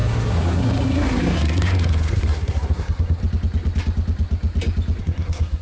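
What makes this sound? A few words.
ATV engine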